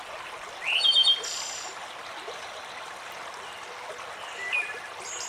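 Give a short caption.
Shallow stony river running: a steady rush of water over stones.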